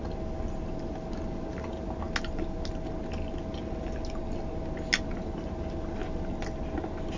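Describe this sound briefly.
Close-up mouth sounds of eating stewed beef on the bone (balbacua) by hand: chewing, with scattered wet smacks and clicks over a faint steady hum.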